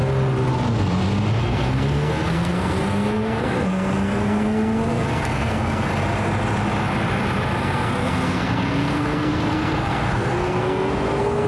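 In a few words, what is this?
motorcycle engine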